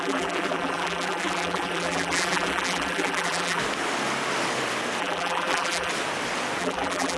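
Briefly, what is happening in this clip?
Outboard motor running steadily as the boat trolls at about 4.5 to 5 mph, under a loud, even rush of water and wind past the boat.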